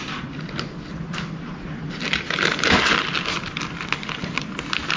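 Small clear plastic bag crinkling as gloved hands handle and open it, with light rustles, a busier stretch about two to three and a half seconds in, and one sharper crackle near the three-second mark.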